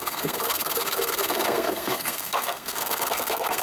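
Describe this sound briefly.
Conifer branches rustling and crackling as they are pulled and cut with hand pruning shears.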